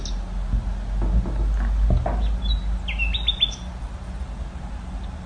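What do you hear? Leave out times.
Nightingale singing faintly: short whistled phrases and rapid runs of repeated notes, with pauses between them, over a low steady rumble.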